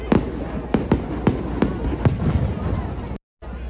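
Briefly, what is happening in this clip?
Aerial fireworks bursting overhead.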